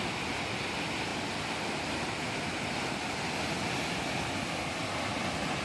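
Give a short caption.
Canal water pouring over a low drop in a brick-lined channel and churning into white water: a steady, unbroken rushing.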